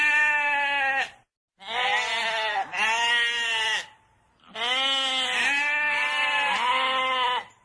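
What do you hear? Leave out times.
Sheep bleating over and over.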